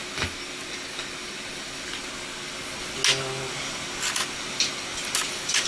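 Scattered plastic clicks and taps from handling a Toshiba Satellite laptop's screen lid while its inverter board is being pulled out, with a sharp snap a little past halfway and another near the end.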